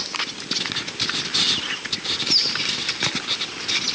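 Birds chirping in short calls, mixed with scattered light clicks and footfalls on dry ground.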